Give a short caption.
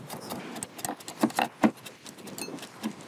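Kitchen knife chopping on a wooden cutting board, dicing cocona fruit and red onion: a quick, irregular run of sharp knocks.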